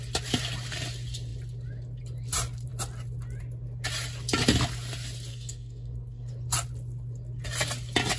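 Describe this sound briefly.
Rice being rinsed and set up in a stone pot: water splashing and sloshing, with sharp clicks and knocks of dishes and the pot.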